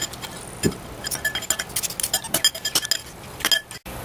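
Metal fork and spoon clinking and scraping against a bowl while eating: a quick, irregular run of light, ringing clinks, loudest in a cluster just before the end, with one duller knock about a second in.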